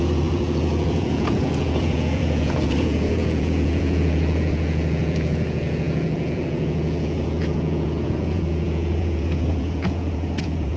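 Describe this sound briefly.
Steady low drone of an idling engine.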